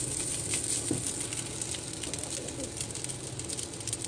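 A spatula stirring and scraping vegetable fried rice in a non-stick pan, with a light sizzle, many small clicks and one sharper knock about a second in. A steady low hum runs underneath.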